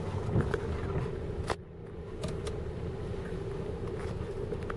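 Steady hum inside a parked vehicle's cabin, with a single sharp click about one and a half seconds in and a few faint ticks.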